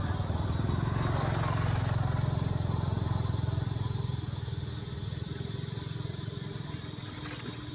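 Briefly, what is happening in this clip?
Motor vehicles passing on a nearby road.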